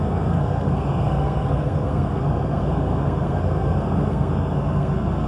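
Semi-truck diesel engine running steadily at low revs, heard from inside the cab.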